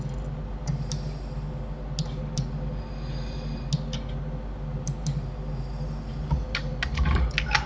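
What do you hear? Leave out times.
Scattered clicks of a computer keyboard and mouse.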